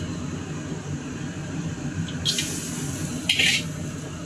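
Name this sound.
kitchen utensils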